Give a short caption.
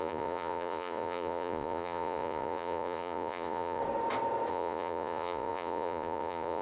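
A steel gear hob on a running milling machine free-hobbing the teeth of a brass-coloured worm wheel, which the hob drives round on its mandrel.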